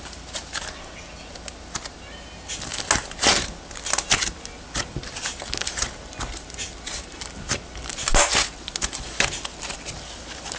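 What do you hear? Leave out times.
Hands squishing and stretching slime, making scattered sticky clicks and pops.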